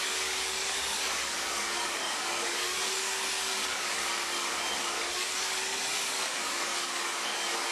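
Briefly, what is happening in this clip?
Hand-held hair dryer blowing steadily: a rushing airflow with a motor hum whose pitch wavers slightly.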